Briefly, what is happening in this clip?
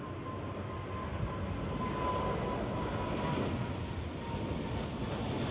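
Jet engines of a British Airways Boeing 777 at takeoff power as it climbs out: a steady rush of jet noise with a whining tone that slowly falls in pitch as the aircraft passes and draws away.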